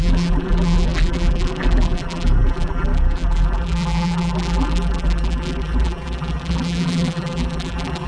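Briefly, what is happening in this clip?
Roadside traffic.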